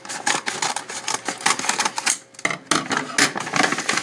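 Scissors snipping through a paper mailing envelope, then the envelope's paper rustling and crackling as it is pulled open by hand, in a quick run of sharp clicks with a short lull about halfway through.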